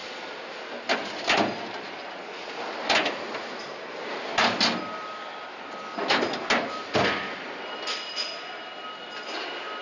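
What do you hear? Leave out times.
Steel drawers of a Kennedy tool chest being slid open and shut: a dozen or so sharp metal clacks and bangs at irregular intervals over steady background noise.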